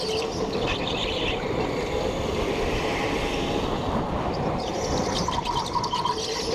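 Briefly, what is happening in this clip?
Indoor rental go-kart driven hard around the track, heard from on board. Its motor pitch rises and falls through the corners, over a steady rumble, with short squeals that fit the tyres sliding in the turns.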